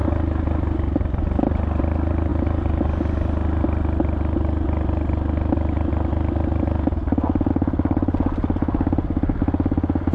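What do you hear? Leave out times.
Pitster Pro 190 pit bike's single-cylinder four-stroke engine running steadily while riding.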